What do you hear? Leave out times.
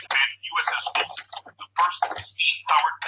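A person speaking over a thin, distorted-sounding connection, with a low steady hum underneath.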